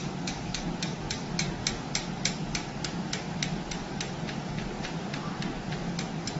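Eyelash curler squeezed over and over, its scissor-like handles giving faint clicks about four a second that thin out and stop near the end.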